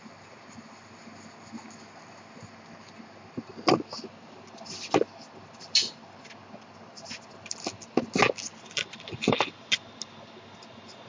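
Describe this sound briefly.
Handling noises of a stainless-steel watch case being touched and moved on a table: scattered sharp taps and clicks.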